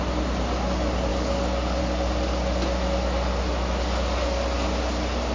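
Steady drone of a fishing trawler's engine and deck machinery: a low hum with a few constant tones, over the even hiss of water washing across the deck.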